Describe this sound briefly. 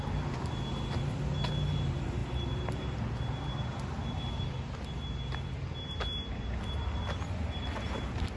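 Low, steady rumble of a motor vehicle engine running.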